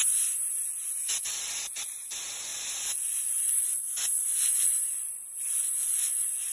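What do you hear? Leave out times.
A fine water spray hissing onto a row of pea plants and the soil as they are watered. The spray swells and drops in strength several times as it is moved.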